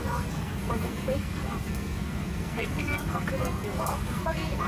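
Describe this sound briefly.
Steady low rumble inside a jet airliner's cabin while it sits on the ground, with faint scattered voices of people talking over it.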